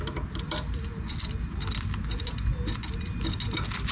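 Hand ratchet clicking in short irregular runs as bolts are worked loose, with a low steady rumble underneath.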